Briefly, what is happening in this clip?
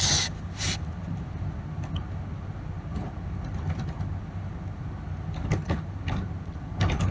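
Computer keyboard keys clicking in scattered, irregular strokes over a steady low electrical hum.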